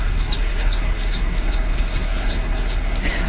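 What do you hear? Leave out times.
Idling diesel engine of a Mercedes-Benz bus, heard from inside the cab.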